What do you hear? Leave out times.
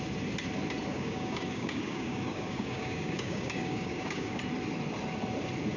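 Diesel locomotive No. 4222 and its passenger coaches passing at close range: a heavy engine and wheel rumble with wheels clacking over rail joints.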